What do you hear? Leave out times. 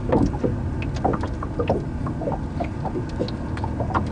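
Light knocks and creaks from a small wooden boat as the angler stands in it working his fly line, over a steady low rumble.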